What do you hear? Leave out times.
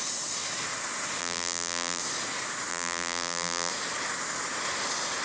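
500 W CNC fiber laser cutting 2 mm galvanized steel sheet: a loud, steady hiss of the assist-gas jet at the cutting head, with a thin, steady high whine above it.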